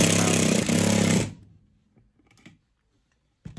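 Makita 18-volt cordless driver running in two short bursts as it drives a screw into an aluminium frame, stopping about a second in. A brief knock follows near the end.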